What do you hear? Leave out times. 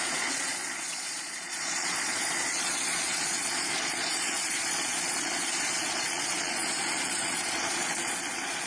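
Glowing red-hot handcuffs quenching in a bucket of ice water.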